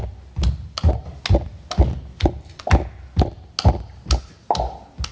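Heavy footsteps at a steady walking pace, about two dull thudding steps a second.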